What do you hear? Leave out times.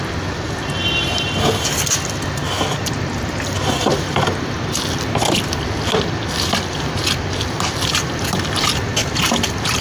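A stick stirring a drum of wet, decomposing waste-flower compost slurry: irregular sloshing with many scattered sharp knocks and clicks.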